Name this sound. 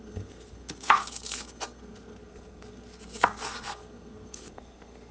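knife chopping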